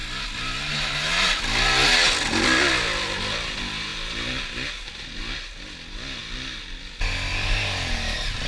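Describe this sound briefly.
Dirt bike engines on a trail ride, revving up and easing off in repeated swells.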